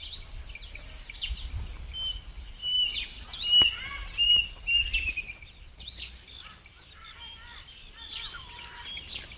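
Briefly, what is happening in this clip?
Small birds chirping in runs of short repeated notes, over an outdoor background with scattered light clicks.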